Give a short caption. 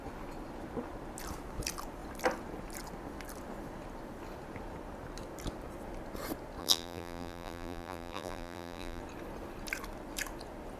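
A person chewing and biting into bún đậu mắm tôm: rice vermicelli and fried tofu dipped in shrimp paste. Scattered sharp clicks run through the chewing, a few louder than the rest.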